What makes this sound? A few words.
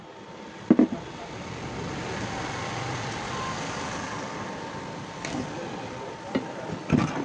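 brush scrubbing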